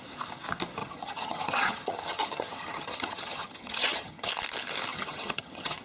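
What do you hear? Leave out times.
Plastic wrapping crinkling and tearing, and a cardboard phone box being opened by hand, in irregular rustles and clicks.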